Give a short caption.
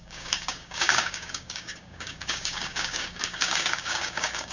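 Quick, irregular crinkling and clicking of a packaged face mask being handled and unwrapped.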